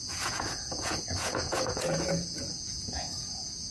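Black plastic fuel tank cap on a Maruyama AD26 brush cutter being unscrewed by hand, giving a few short, light clicks and scrapes in the first half. A steady, high-pitched background hiss runs underneath.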